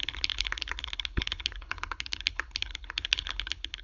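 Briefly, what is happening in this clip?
Fast, continuous typing on a Duck Orion V2.5 mechanical keyboard: a dense stream of keystroke clacks from lubed Cherry Hyperglide MX Black linear switches in an aluminum plate, under GMK doubleshot ABS keycaps.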